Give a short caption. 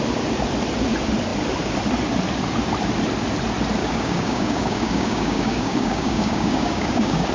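Shallow mountain creek running and trickling over rocks and small cascades in a steady rush.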